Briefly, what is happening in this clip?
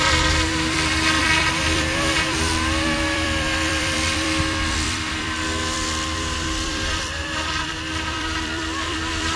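Small electric RC scale helicopter (YXZNRC F09 Black Hawk) in flight, its motor and rotor giving a steady whine that shifts slightly in pitch as it manoeuvres. Wind rumbles on the microphone underneath.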